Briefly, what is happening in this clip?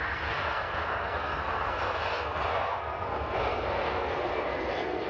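Four-engined Airbus A340 airliner on its landing roll on a wet runway.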